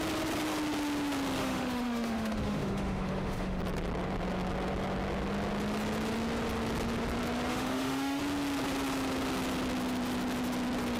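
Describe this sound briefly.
Race car engine running hard and continuously. Its note climbs and falls slowly several times as the revs change.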